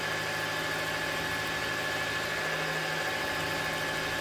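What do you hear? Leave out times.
Milling machine running steadily, a 12 mm ball-nose end mill cutting a slot in a motorcycle brake disc.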